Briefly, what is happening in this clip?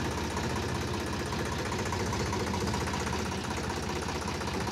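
Sonalika DI-47 RX tractor's diesel engine running steadily.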